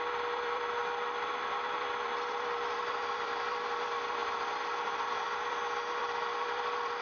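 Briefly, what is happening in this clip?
Trim router on an MPCNC Primo CNC machine running at speed with a steady high whine as its 1/8-inch single-flute end mill cuts plywood.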